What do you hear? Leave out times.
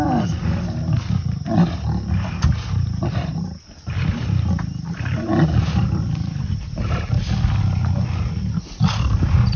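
Lions growling and snarling while they fight over a steenbok kill.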